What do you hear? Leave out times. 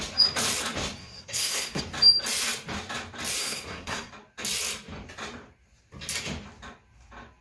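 Hand-cranked three-roll slip roller rolling a 16-gauge stainless steel sheet back and forth.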